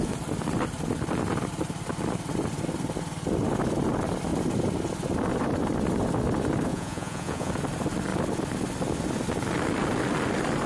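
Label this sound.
motorcycle wind noise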